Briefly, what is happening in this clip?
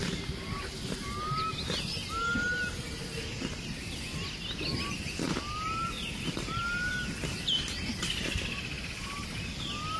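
Outdoor bird chorus.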